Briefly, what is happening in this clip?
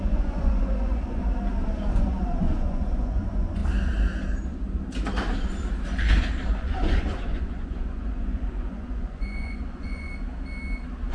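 Subway train running with a steady rumble, its motor whine falling in pitch as it slows. A few knocks follow.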